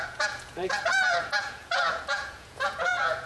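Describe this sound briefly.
Geese honking.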